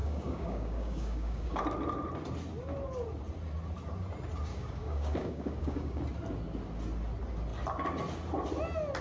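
Bowling alley din: a steady low rumble of bowling balls rolling down the lanes, with a sharp knock just before five and a half seconds in as a ball lands on the lane.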